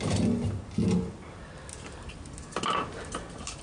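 Split firewood logs knocking against each other as they are laid crosswise in a wood-fired oven: three short wooden clunks, the last about three seconds in.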